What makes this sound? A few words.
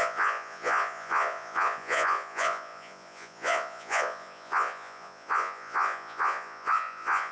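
dog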